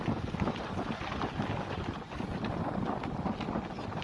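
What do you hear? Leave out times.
Wind buffeting the microphone over the steady running noise of a moving vehicle.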